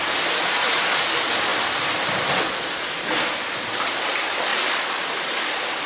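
Seawater washing and sloshing in a sea cave: a steady rushing noise with small swells in loudness.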